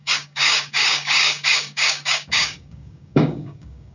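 Aerosol can of CRC cleaner sprayed in about ten short hissing bursts onto a delidded CPU, washing solder-remover residue off the die. A brief low sound follows near the end.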